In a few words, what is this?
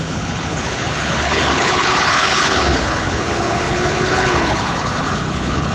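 car horn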